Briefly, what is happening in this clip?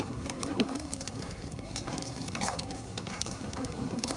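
Rain falling in a storm, with irregular sharp taps of drops striking close by, over a steady low hum.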